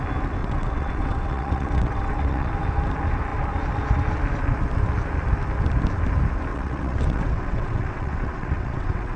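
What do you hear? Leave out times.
Wind rumble on the microphone and the tyre and drivetrain noise of a bicycle rolling along a paved path, with a faint whine that slowly drifts up and down in pitch.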